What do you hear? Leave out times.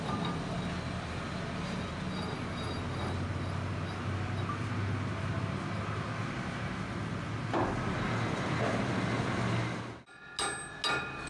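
A metal lathe runs with a steady low hum.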